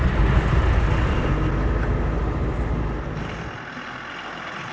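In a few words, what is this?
car engine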